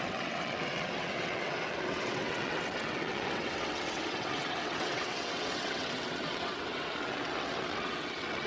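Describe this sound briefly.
Piston engines of small vintage propeller biplanes flying an aerobatic display overhead, the engine note steady in loudness but rising and falling in pitch as the aircraft climb, dive and pass.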